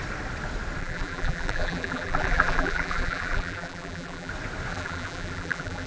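Steady rushing noise of a kayak riding up a wet conveyor-belt boat ramp, with water running on the belt and a few faint ticks.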